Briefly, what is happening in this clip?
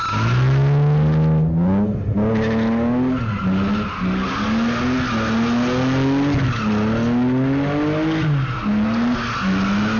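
BMW E36 3 Series coupe doing donuts.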